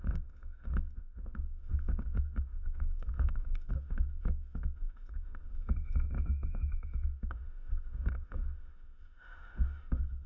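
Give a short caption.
Downhill mountain bike descending at speed, heard from a helmet camera: wind buffeting on the microphone, with constant rattling and knocks as the bike hits steps and rough ground.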